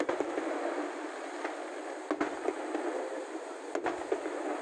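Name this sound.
fireworks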